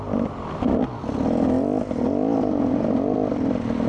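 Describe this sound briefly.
Enduro motorcycle engine heard from on board while riding, its revs rising and falling constantly, with several short dips where the throttle is let off.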